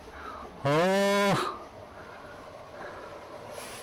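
A person's voice holding one loud, drawn-out vowel for under a second, starting about a second in. The rest is low room noise.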